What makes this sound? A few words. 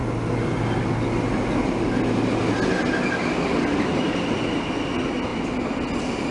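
train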